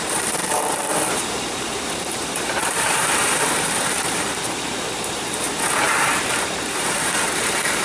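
A small hand saw cutting through a wooden model glider wing, in several short spells of sawing strokes with pauses between.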